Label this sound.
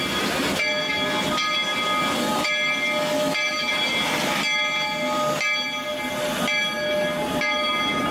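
locomotive bell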